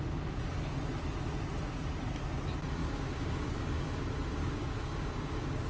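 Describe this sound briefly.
Heavy diesel engines of a Hitachi hydraulic excavator and dump trucks running steadily. The low rumble holds at an even level, with no distinct bangs or revs standing out.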